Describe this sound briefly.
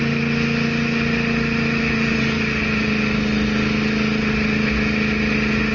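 Yamaha R1's inline-four engine running at a nearly constant speed while riding.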